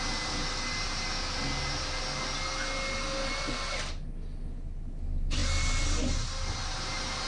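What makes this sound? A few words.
drill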